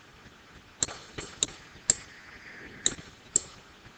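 About six sharp, irregularly spaced clicks of a stylus pen striking a drawing tablet while handwriting digits.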